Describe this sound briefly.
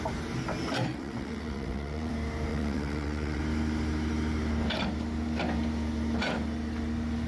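Backhoe's diesel engine running steadily while it digs in manure, with several sharp knocks and clanks scattered through.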